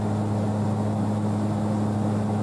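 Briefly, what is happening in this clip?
Steady drone of an airplane's engines heard inside the cabin in flight.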